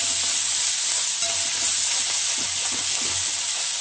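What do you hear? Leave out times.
Chopped onions, green chillies and curry leaves sizzling steadily in hot oil in a metal kadai, while a metal spatula stirs them, scraping and clicking against the pan.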